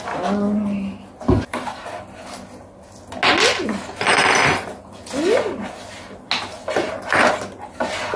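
A plastic fork and toy utensils clicking and scraping against a plastic tub and a tabletop while slime is worked, in a series of sharp taps and scrapes, loudest in the middle. Brief bits of a child's voice come in between.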